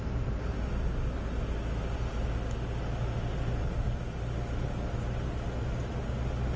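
Steady road noise inside a moving car's cabin: a low engine and tyre rumble as the car drives along at steady speed.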